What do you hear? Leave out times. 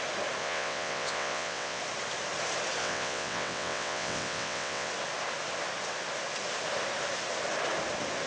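Strong storm wind rushing steadily, a constant loud noise with no let-up. A few short, sharper bursts stand out.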